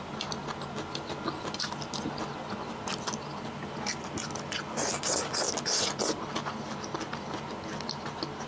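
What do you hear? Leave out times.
Close-miked mouth sounds of a person chewing and eating long beans and vegetables from pinakbet: irregular small clicks and smacks.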